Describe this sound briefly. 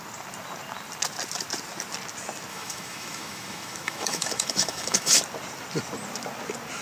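A goat's mouth and tongue smacking and bumping against a phone held close.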